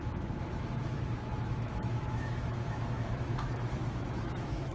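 Shop-floor room tone: a steady low hum under indistinct background noise.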